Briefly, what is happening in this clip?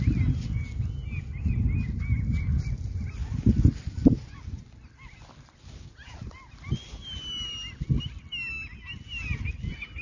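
Waterfowl calling.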